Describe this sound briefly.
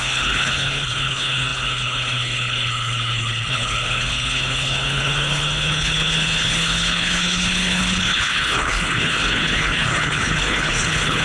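Suzuki GSX-R750 inline-four engine running as the motorcycle rides through a run of bends. The revs sink and climb again several times.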